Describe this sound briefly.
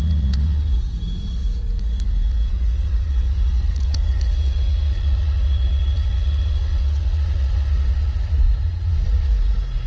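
1981 Mazda 626's race-built engine (about 9.5:1 compression) running, heard from inside the cabin.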